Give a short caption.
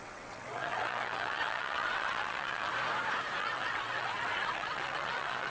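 A tank's engine running with a steady low hum under a continuous noisy din as the tank drives over parked cars.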